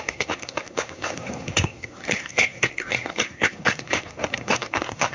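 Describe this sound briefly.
Close-miked crunching and chewing of chalk chunks coated in wet clay paste: a dense, irregular run of crisp crunches as big bites are bitten off and chewed.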